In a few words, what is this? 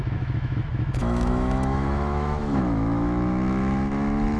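motorcycle engine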